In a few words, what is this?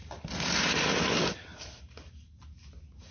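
paper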